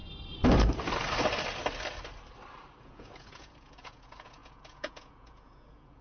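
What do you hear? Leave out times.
Road collision heard from inside a car: steady road and engine noise.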